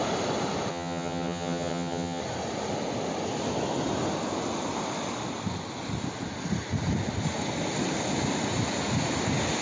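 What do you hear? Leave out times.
Wind buffeting the microphone outdoors: a continuous rushing noise with irregular, gusty low rumbles that swell and fade.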